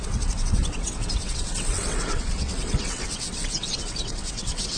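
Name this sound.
livestock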